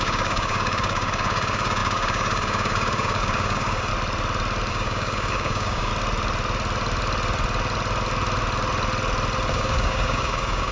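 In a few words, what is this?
motorcycle engine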